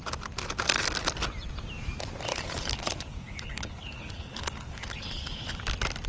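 Plastic soft-bait bag crinkling and rustling in the hands, with small clicks, as a fishing lure is taken out and rigged. A few dull low bumps come near the end, and faint bird chirps sound now and then.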